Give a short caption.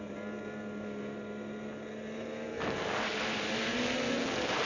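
Ski-Doo E-TEC two-stroke snowmobile engine running at speed with a steady tone, overlaid by rushes of wind noise on the helmet microphone.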